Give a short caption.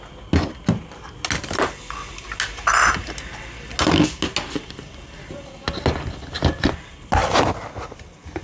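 Scattered clicks, taps and knocks of a hand screwdriver and a plastic power-strip housing being handled on a workbench as the strip's cover is unscrewed and lifted off.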